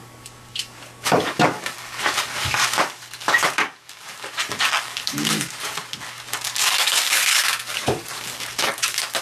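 Plastic bubble wrap crinkling and crackling in irregular bursts as hands struggle to work the tape off it, starting about one and a half seconds in.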